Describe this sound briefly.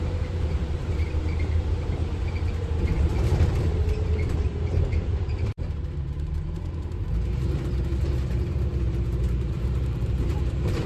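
Inside a moving Alexander Dennis Enviro400H hybrid double-decker bus: a steady low rumble from the drivetrain and road.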